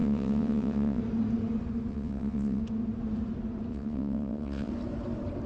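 A boat engine running at a steady speed, giving an even hum with a constant low tone.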